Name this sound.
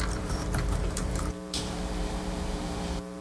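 clicks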